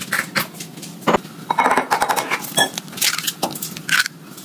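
Kitchen utensils clinking and tapping against a ceramic mixing bowl as ingredients are added: an irregular run of light taps, a few of them ringing briefly.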